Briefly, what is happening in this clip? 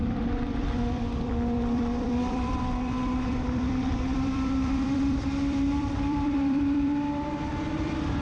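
Legend car engine running hard at high revs, heard from inside the cockpit.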